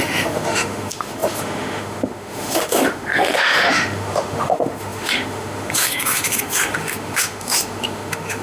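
Kitchen knife cutting a raw yellow bell pepper on a plastic cutting board: crisp crunches as the blade goes through the flesh, and light knocks of the blade on the board. A longer scraping crunch comes about two and a half to three and a half seconds in.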